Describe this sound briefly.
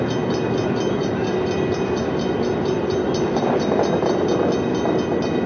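Locomotive-hauled passenger train rolling past with a steady rumble of engine and wheels.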